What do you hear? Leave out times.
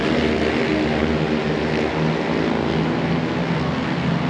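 Several speedway racing quads' engines running hard as the quads race round the track, the mixed engine notes rising and falling together through the corners and straights.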